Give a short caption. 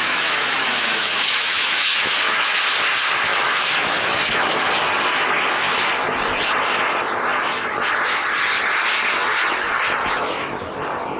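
Model rocket motor burning through a long climb.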